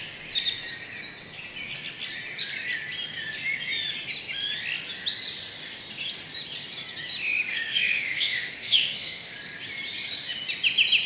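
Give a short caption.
Many small birds chirping and trilling together in a dense, continuous chorus.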